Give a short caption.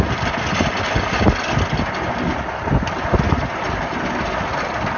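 Heavy trucks' diesel engines running steadily, with a few sharp knocks over the top.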